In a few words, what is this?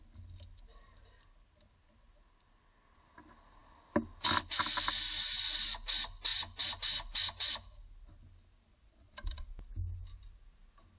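air wrench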